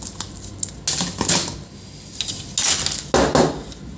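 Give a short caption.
Clicks and short scrapes of plastic and metal as the bare top case and keyboard frame of an HP ProBook 450 G6 laptop are handled, with the old keyboard removed.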